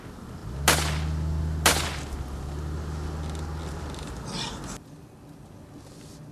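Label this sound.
gunshot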